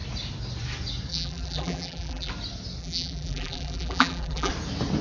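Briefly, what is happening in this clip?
Scattered clicks, taps and light knocks of kitchen utensils and their packaging being handled, over a low steady hum.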